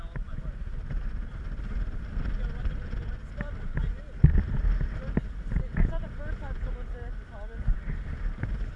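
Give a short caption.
Sailing catamaran under way at sea: steady wind rumble on the microphone and water rushing past the hulls, with occasional knocks.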